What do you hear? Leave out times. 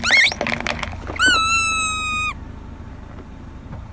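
Car tyre rolling over spiky rubber squeaky toys.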